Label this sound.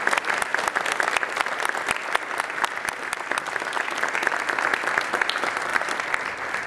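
applause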